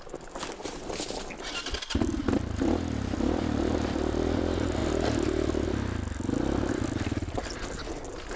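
GPX Moto FSE 250 dirt bike's 250cc single-cylinder engine cutting in suddenly about two seconds in, after a stretch of scraping noise. It runs steadily, then drops away about seven seconds in. The bike keeps dying on this steep climb at altitude and won't stay running.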